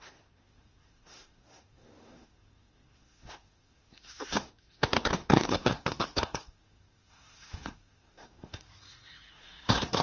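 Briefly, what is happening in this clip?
Salmon-pink rubber whoopee cushion squashed again and again, under a person sitting on it and under pressing hands, giving a series of about six fart noises. Some are long and rapidly fluttering, others short.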